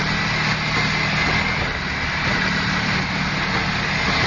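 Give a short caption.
A steady engine hum.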